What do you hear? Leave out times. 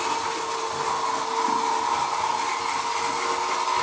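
Märklin gauge 1 BR 80 model steam locomotive running round its track, its motor and wheels whirring steadily. The sound fades in the later part as the train moves off.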